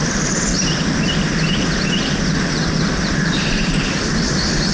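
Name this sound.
bird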